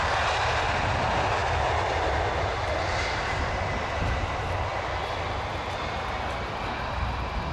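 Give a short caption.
Airbus A319CJ with IAE V2500 jet engines landing: a steady approach whine.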